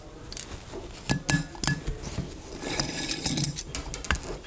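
Hex key working the screws out of a mechanical seal retainer in a metal pump housing: a few sharp metal clicks and clinks, with a brief ringing note about one and a half seconds in and a short scraping rustle around three seconds.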